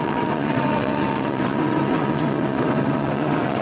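A large excavator's diesel engine and hydraulics running steadily, heard from inside the cab.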